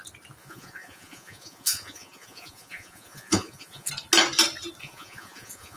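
Metal spatula clinking and scraping against a steel karahi a few times, loudest about three and a half to four and a half seconds in, over faint bubbling as chicken simmers in water and oil.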